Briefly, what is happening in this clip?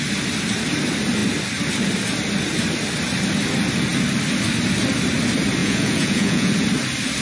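Steady rushing noise of a heavy rainstorm and floodwater surging across a flooded street.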